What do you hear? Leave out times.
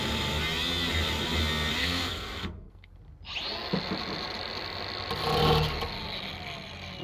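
Cordless angle grinder with a cut-off wheel cutting through the steel of an old truck's steering column and cab.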